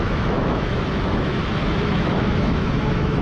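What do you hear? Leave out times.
Steady rush of wind and road noise on an action camera's microphone while riding a scooter at about 40 km/h in city traffic.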